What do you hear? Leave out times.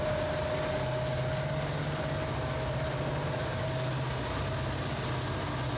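Train running on the line: a steady low diesel-locomotive rumble with a continuous whine on top.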